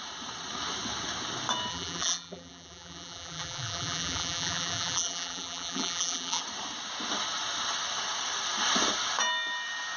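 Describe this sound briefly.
Pumpkin, potato and chickpeas sizzling in hot oil in a metal wok-style pan, stirred with a metal spatula that scrapes and clinks against the pan again and again.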